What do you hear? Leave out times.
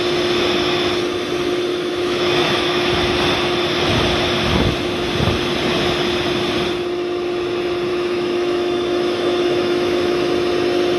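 An electric motor appliance running without a break: a steady hum at one pitch over a rushing whir.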